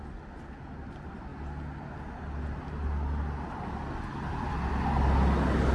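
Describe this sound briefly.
A motor vehicle passing out of sight.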